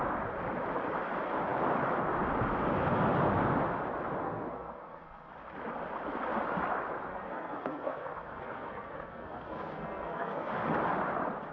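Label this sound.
waves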